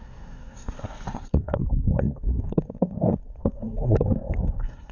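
Steady river-surface water noise, then about a second and a half in the action camera goes underwater: muffled sloshing and gurgling with irregular knocks of water against the camera housing.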